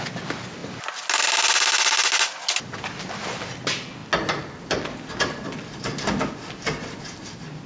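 Saddle and seatpost being fitted to a steel bicycle frame: a loud, fast rattle of clicks lasting about a second, then scattered light knocks and clicks as the parts are handled and set.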